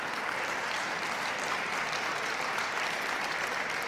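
Ringside audience applauding steadily, a sustained round of clapping that greets a dog just announced in the group line-up.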